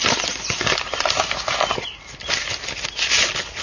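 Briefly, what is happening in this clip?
Paper rustling and crackling as a letter is drawn out of a paper envelope and its handwritten sheets unfolded.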